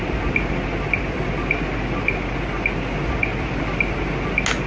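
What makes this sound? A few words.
timer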